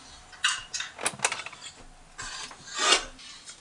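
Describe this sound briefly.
Scattered rustles and light knocks from handling, in about five short clusters with quiet between them.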